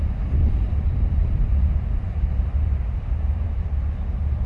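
Steady low rumble of wind buffeting the microphone, with a large container ship under way close offshore.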